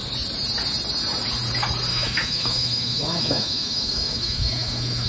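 A steady, high-pitched drone of insects singing in the surrounding trees.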